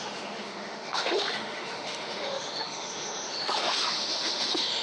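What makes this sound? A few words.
duck splashing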